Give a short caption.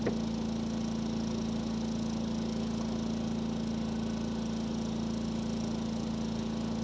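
A small engine running steadily at one unchanging pitch, with a few faint clicks and knocks over it.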